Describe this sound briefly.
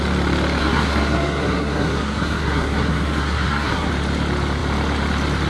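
Cessna 150's four-cylinder Continental O-200 engine and propeller running on the ground. It idles steadily.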